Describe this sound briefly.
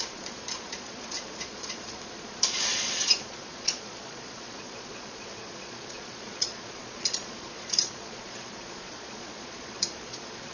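Scorbot robot arm homing.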